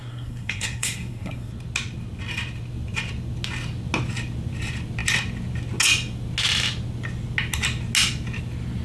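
Irregular small clicks, ticks and scrapes of a tool working out the bolts that hold the fan and fan duct on a LulzBot TAZ 6 3D printer extruder, with the plastic extruder body being handled, over a steady low hum.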